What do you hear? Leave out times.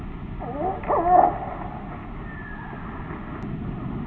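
Two short bouts of wavering, pitched animal calls.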